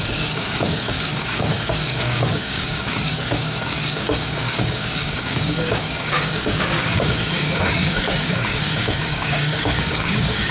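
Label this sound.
toy motor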